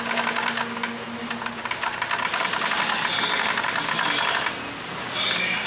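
Industrial car carpet overedge sewing machine (Inderle IDL-4U3) stitching, with a fast, even run of needle clicks that slackens briefly about four and a half seconds in and then picks up again.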